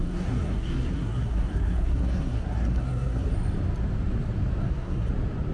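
Steady low rumble of city street traffic, with cars passing close by.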